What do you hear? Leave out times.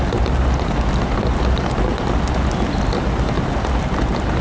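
Rain falling steadily, a dense patter broken by sharp clicks of individual drops landing close by.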